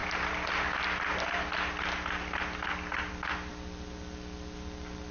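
A church audience's applause dying away: dense clapping thins to a few separate claps, which stop about three seconds in. A steady electrical hum remains.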